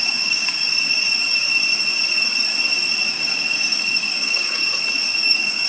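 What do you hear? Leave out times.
Steady, unbroken high-pitched drone of cicadas, one shrill tone with an overtone above it.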